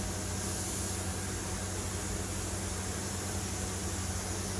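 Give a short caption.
Gravity-feed automotive paint spray gun hissing steadily as it lays down a coat of paint, over a steady low hum.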